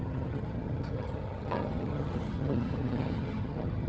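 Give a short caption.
Volvo EC210BLC excavator's diesel engine running steadily under load as the hydraulic arm and toothed bucket dig into the soil.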